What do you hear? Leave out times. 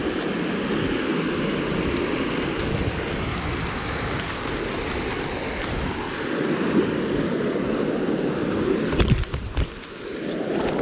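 Steady rushing of a fast-flowing river over rapids, with wind buffeting the microphone.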